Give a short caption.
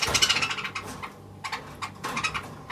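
A puppy scrabbling at a cardboard box, with scattered knocks and short scrapes.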